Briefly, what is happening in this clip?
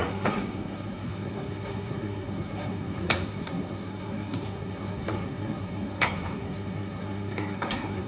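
Irregular sharp metallic clinks and taps as a hammer and a wrench work on the steel flange and coupling under a vertical electric motor, over a steady low hum.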